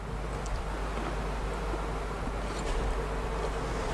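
Steady hiss with a faint low hum underneath, slowly growing a little louder, with no distinct event.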